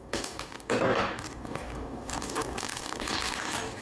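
Foil wrapper of a Donruss basketball card pack crinkling and crackling in short, irregular rustles as it is handled and opened.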